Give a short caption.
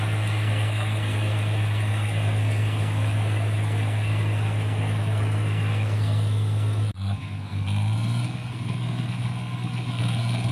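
New Holland combine harvesters running steadily while harvesting rice.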